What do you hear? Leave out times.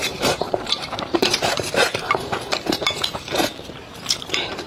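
Close-miked eating: chewing and mouth smacking, with many sharp clicks of chopsticks tapping and scraping against the bowl.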